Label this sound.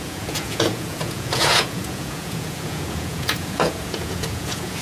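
paper crafting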